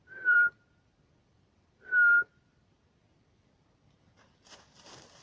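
Two short, loud whistle notes about two seconds apart, each a single clear tone that drops slightly in pitch.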